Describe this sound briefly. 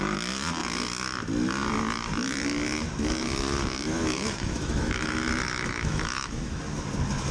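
KTM 300 two-stroke dirt bike engine revving up and down over and over as the throttle is worked on a rough trail, with frequent short knocks and rattles from the bike over bumps.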